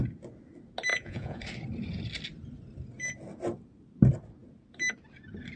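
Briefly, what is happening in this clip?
DOERSUP Smart M20 handheld inkjet marking printer passed again and again across a speckled fibre ceiling tile.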